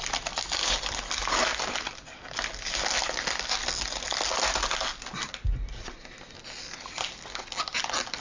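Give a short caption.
Foil wrapper of a Panini Playbook football card pack crinkling and tearing as it is opened by hand.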